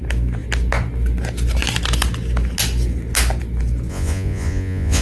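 Scattered plastic clicks and taps of phone parts being handled, the battery and snap-on back cover going back onto an LG Optimus V, with two sharper clicks near the middle.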